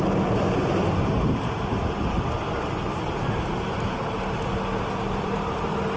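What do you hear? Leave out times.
A semi-truck's diesel engine runs at a slow crawl as it passes close by.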